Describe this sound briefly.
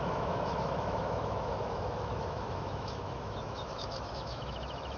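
A small songbird sings a fast, scratchy run of short high notes, on and off, over steady low background noise.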